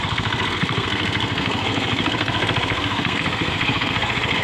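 Small engine of a Quick Capung Metal hand tractor running steadily while it tills a flooded rice paddy, a fast, even pulsing beat.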